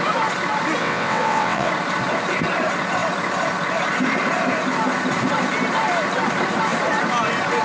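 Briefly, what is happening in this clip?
Several young people's voices talking over one another, with a steady low hum beneath, typical of a coach engine idling.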